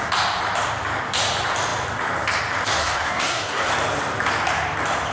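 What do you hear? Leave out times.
Table tennis rally.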